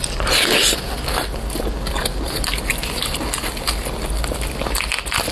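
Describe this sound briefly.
Close-miked eating of a whole chili-spiced steamed chicken: biting into and tearing at the skin and meat, with wet chewing and many small clicks and smacks.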